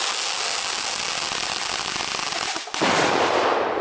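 Ground-flower firework spraying sparks with a loud, steady hiss. The hiss dips briefly near the three-second mark, then comes back louder and fades toward the end.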